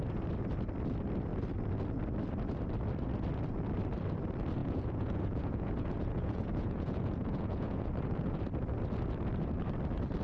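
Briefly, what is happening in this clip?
Wind rushing over the microphone of a camera on a moving Yamaha V Star 1300 cruiser, with the motorcycle's V-twin engine and road noise running underneath. The rush grows gradually louder.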